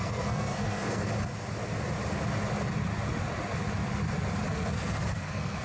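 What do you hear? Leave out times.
New Holland CX860 combine harvester threshing wheat: a steady drone of its engine and threshing machinery, with a strong low hum under a constant rushing noise.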